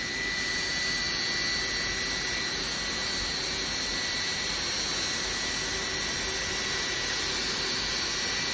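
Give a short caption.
Boeing 757 freighter's jet engines running at low taxi power as the aircraft rolls past: a steady rushing noise with high-pitched whines.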